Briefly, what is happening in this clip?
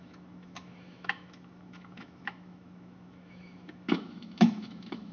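A vintage Admiral automatic record changer cycling, with scattered clicks from the mechanism over a steady low hum.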